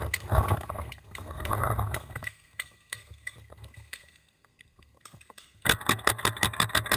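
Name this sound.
paintball gun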